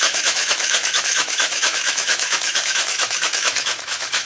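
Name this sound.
cocktail shaker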